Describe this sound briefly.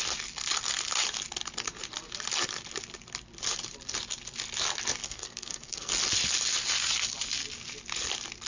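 Foil wrappers of Bowman baseball card packs crinkling and tearing as the packs are ripped open and the cards handled, in a continuous run of crackles.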